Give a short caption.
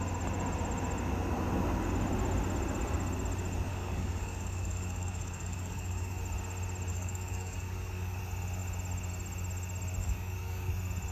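Evening insect chorus.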